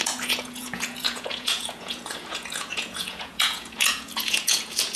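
Close-miked eating sounds: wet mouth clicks, lip smacks and chewing as a man bites and chews a piece of seafood-boil food, coming as scattered short clicks that get more frequent in the second half.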